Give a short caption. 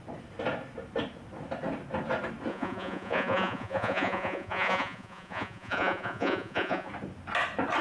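Plastic retaining clips of a Toyota FJ Cruiser's cowl panel being broken and pried out by hand and tool: irregular clicks, snaps, knocks and scraping of hard plastic and metal, in clusters with short pauses.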